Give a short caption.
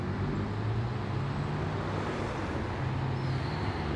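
Ferrari supercar engine running in slow street traffic, revving up and easing off several times, with general traffic noise around it.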